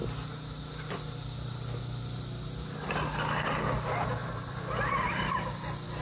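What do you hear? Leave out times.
Steady high-pitched insect chorus that swells and fades. Over it, an Element RC Gatekeeper rock crawler knocks and scrapes now and then as its tyres and chassis climb over rocks and roots.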